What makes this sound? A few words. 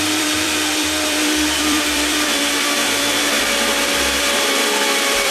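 blender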